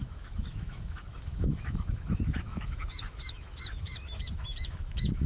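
A bird's repeated high chirps, about three a second, through the second half, over irregular low rumbling bursts that are loudest near the start and near the end.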